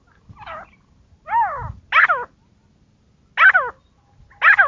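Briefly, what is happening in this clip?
Caged teetar (grey francolin) calling.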